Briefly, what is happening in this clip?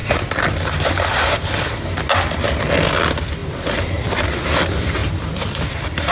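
Metal zipper on a small canvas pouch being pulled closed in short, uneven stretches around its curved opening, with the cloth rustling and soft clicks as the pouch is handled.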